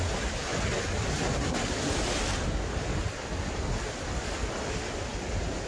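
Strong wind buffeting the microphone over sea surf washing against a rocky shore. The wash swells up from about one to two and a half seconds in, with a brief sharp knock partway through.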